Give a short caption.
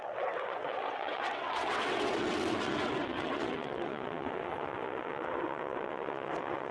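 Jet aircraft noise.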